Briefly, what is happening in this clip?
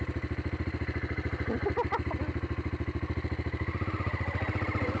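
1999 Aprilia Pegaso 650 Cube's single-cylinder four-stroke engine under way on a dirt trail.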